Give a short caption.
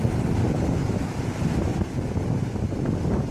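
Ocean surf breaking and washing through shallow water, a steady rushing with small surges, mixed with wind buffeting the microphone.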